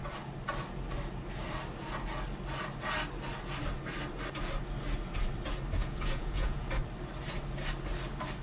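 A paintbrush scrubbing engine enamel onto a metal engine valley pan. The bristles rub over the metal in quick repeated strokes, about two to three a second.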